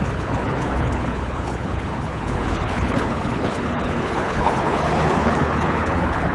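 City street traffic: cars passing in a steady wash of road noise with a low engine rumble.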